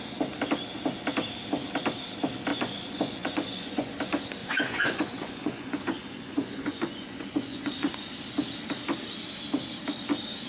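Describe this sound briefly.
Märklin 4159 live steam engine running free, a steady rhythm of exhaust chuffs and mechanical clatter that slows gradually as its boiler runs out of pressure.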